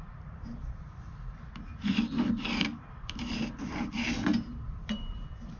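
Pencil scratching along a steel rule across the face of a rough-sawn wooden blank, in two strokes of about a second each, a little before and after the middle.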